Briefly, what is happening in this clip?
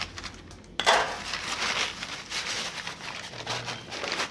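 Heavy paper cement bag being handled and folded by hand, crinkling and rustling irregularly with occasional sharper crackles.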